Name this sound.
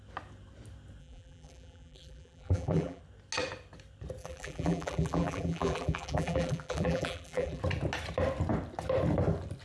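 mortar and pestle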